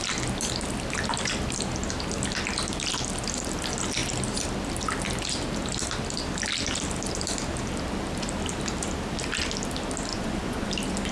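Metal fork and wooden spoon stirring and lifting noodles in a thick chili-sauce broth in a ceramic bowl: irregular wet squelches and light clicks.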